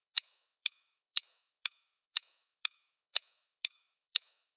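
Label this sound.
clock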